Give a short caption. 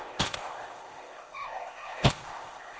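Three shotgun shots.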